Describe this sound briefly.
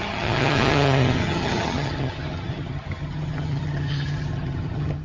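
Audi A6 2.7 biturbo's twin-turbo V6 through a straight-through exhaust, heard at the tailpipes. It idles.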